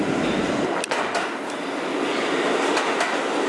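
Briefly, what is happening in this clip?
R46 subway train coming into the station: a loud, steady rumble of the cars with wheels clacking over the rail joints.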